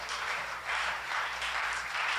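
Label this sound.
crowd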